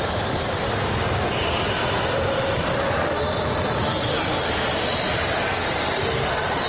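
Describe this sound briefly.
Busy gymnasium din: basketballs bouncing and sneakers squeaking on the hardwood floor, echoing in the hall.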